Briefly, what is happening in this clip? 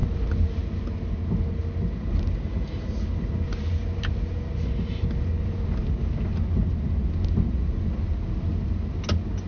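A car being driven along a road: a steady low rumble of engine and tyre noise.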